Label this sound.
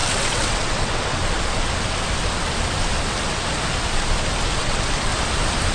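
ambient noise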